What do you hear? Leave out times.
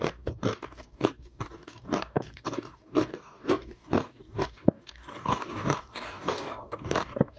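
Powdery matcha ice, crushed in a blender and frozen, being bitten and chewed.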